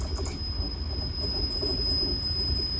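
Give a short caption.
Class 143 Pacer and Class 150 diesel multiple units rolling into the station under braking: a low rumble of wheels and engines.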